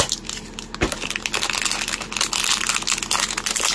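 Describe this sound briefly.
Crinkling plastic packaging of a bead mix being handled and opened, an irregular crackle that goes on throughout.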